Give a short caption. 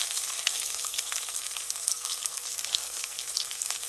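Chopped garlic and curry leaves sizzling and crackling in hot groundnut oil in a kadai, the tempering stage of a South Indian thokku with dried red chillies and mustard-urad dal. The sizzle slowly dies down as the garlic settles into the oil.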